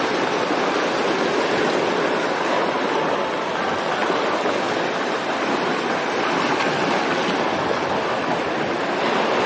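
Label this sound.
water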